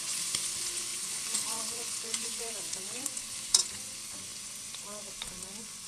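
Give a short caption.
Diced onion sautéing in olive oil in a stainless steel pot: a steady sizzle.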